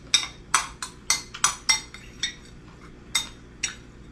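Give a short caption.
White ceramic bowls and plates clinking and knocking against each other as they are stacked and cleared from a wooden table.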